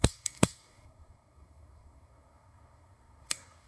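Metal lighter clicking as it is used to burn and seal the cut end of the paracord. Three sharp clicks come in quick succession just after the start, and two more come near the end.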